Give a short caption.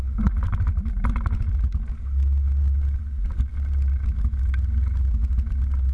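Toyota truck driving slowly over a rough dirt trail, a heavy low rumble of engine, drivetrain and wind buffeting as picked up by a hood-mounted action camera, with scattered knocks and rattles from bumps.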